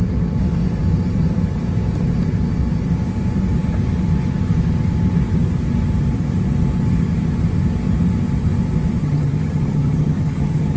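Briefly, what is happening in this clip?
Steady low rumble of an Airbus A350-900 taxiing, heard inside the cabin, with its Rolls-Royce Trent XWB engines running and a faint steady whine above the rumble.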